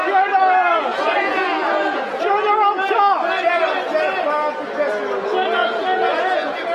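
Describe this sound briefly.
Many voices talking and calling out over one another: a pack of photographers shouting to the person they are photographing, the words mostly lost in the overlap.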